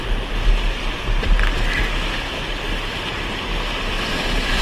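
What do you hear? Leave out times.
Whitewater rapids rushing steadily around a kayak, with a few brief louder splashes as the paddle strokes, and wind buffeting the camera's microphone.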